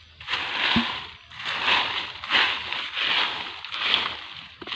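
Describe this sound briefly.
Footsteps crunching through dry leaf litter on a forest floor at a steady walking pace, a crackly rustle with each step.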